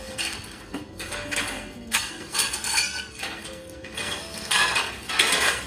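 Metal pieces knocked and handled together, clinking and rattling with a bright ring in a string of short irregular bursts.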